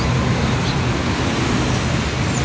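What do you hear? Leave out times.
Small birds chirping now and then, short high chirps in little groups, over a steady low background hum.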